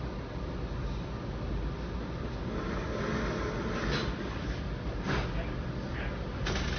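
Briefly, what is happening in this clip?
Steady low hum of a Metra commuter train's passenger car on the move, heard from inside the car.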